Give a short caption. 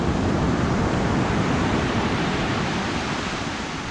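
Ocean surf breaking and washing up over a flat sandy beach.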